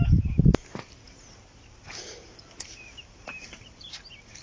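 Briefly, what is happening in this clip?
Wind buffeting the microphone.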